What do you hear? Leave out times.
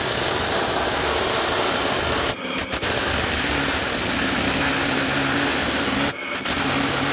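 Bosch SDS rotary hammer drill boring a long masonry bit through a brick wall, with a vacuum nozzle held at the hole for dust.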